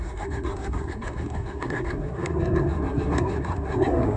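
Half a dozen boilie baits rolling and rattling around a frying pan as it is swirled over the heat. It is a continuous rolling rasp with small clicks as the baits knock against the side of the pan. That knocking is the sign that the baits are hardening into buoyant pop-ups.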